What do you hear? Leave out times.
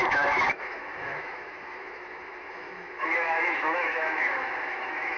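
Distant stations' voices coming through a Galaxy CB radio's receiver, thin and narrow-sounding over steady static hiss.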